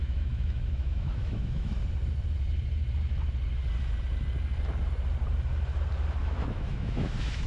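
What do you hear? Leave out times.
Steady low rumble of wind buffeting the microphone aboard a sea-fishing boat, with the boat's engine running beneath it.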